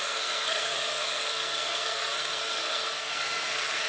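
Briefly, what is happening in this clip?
Festool Domino XL joiner running steadily while it cuts a mortise in a solid pine door stile.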